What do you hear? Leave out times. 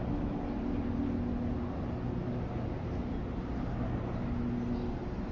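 Street traffic: a steady hum of vehicle engines and road noise, with faint engine drones coming and going.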